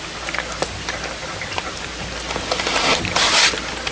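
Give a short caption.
A blue tortoiseshell cat chewing a raw chicken back, the bones crunching in sharp, irregular cracks.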